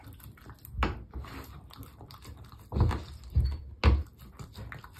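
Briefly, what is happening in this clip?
Dog licking a rubber lick mat.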